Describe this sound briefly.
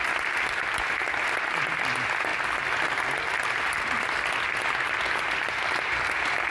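Audience applauding, many hands clapping in a dense, steady patter that starts suddenly.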